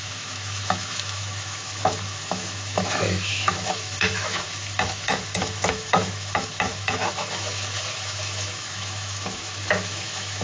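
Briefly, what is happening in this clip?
Chopped chili sauce sizzling in oil in a frying pan while a wooden spatula stirs it. The spatula knocks against the pan in quick clusters of sharp taps over a steady sizzle.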